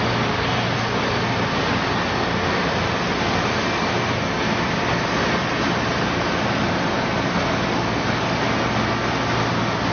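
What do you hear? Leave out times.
Steady mechanical drone of running engines and machinery, with a low hum.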